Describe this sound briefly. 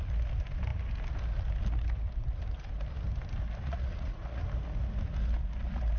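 Mountain bike ridden at speed on a dirt and gravel forest road: a steady low rumble of tyre and wind noise, with scattered sharp clicks and rattles.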